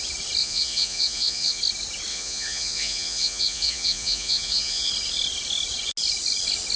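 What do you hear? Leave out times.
Insects chirping in repeated bursts of rapid pulses, over a steady thin high trill.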